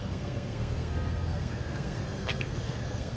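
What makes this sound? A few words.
car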